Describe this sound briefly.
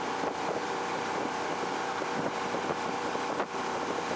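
Tow boat's engine running steadily at speed, mixed with rushing water from the wake and wind buffeting the microphone.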